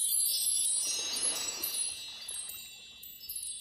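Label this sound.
waves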